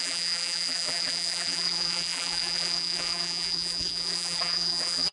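An insect trilling: a steady, high-pitched tone with light rustling, cutting off abruptly near the end.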